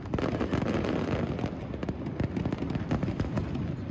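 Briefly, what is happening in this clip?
Aerial fireworks shells bursting in a dense, continuous barrage.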